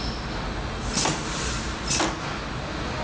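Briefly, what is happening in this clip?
Single-wire forming and binding machine running: a steady motor hum with a faint high whine, broken by irregular sharp metallic clacks, some in quick clusters.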